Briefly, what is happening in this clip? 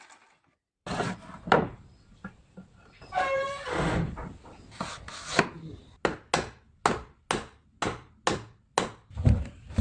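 Hand work on a wooden log beehive: runs of quick rubbing and sawing strokes on wood, broken up by sharp knocks and taps.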